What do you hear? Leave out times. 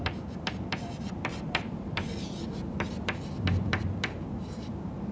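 Chalk writing on a chalkboard: many quick, irregular taps of the chalk with short scratchy strokes between them.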